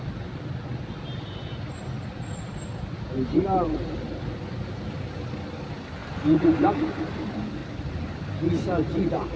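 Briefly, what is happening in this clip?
Steady low engine and road rumble heard from inside a slowly moving vehicle.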